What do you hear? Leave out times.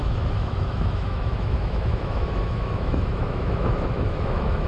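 Yamaha XMAX scooter's single-cylinder engine running steadily while riding at speed, under heavy wind and road noise.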